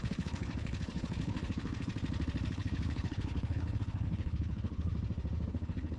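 A small engine idling steadily with a rapid, even pulse.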